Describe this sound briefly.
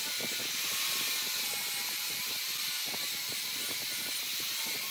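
Wood lathe running with a turning tool cutting into the spinning wood: a steady, high, hissing scrape with a faint whine that wavers in pitch, over many small crackles.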